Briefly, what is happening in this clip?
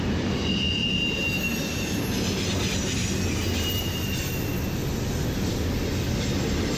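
Double-stack intermodal container train of well cars passing close by: a steady rumble of steel wheels on the rails.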